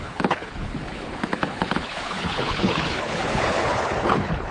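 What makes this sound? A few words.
sea waves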